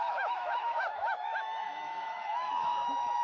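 Many overlapping high-pitched whistles and hoots from a crowd of people. It includes a quick run of short up-and-down whistle notes, about four a second, and a long steady whistle tone.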